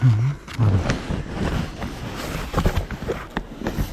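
A man's two short low grunts early on, then steady rustling and crackling of dry leaves, needles and twigs on the forest floor with small snaps, as the ground is trodden and disturbed while picking.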